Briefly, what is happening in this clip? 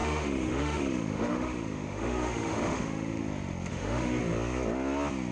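Dirt bike engine revving up and falling back again and again as the throttle is opened and closed while riding. It is heard close up from a helmet-mounted camera.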